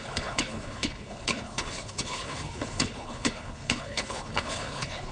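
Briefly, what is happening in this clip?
Monjayaki batter of cabbage and broth sizzling on a hot iron teppan griddle while metal spatulas chop and stir it, their edges tapping and scraping on the griddle in rapid, repeated clicks.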